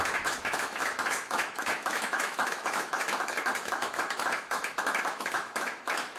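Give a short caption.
Small audience applauding.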